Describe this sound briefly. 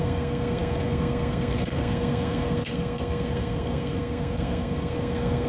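Pot of bitter bolete pieces at a rolling boil: a steady bubbling hiss under a constant hum.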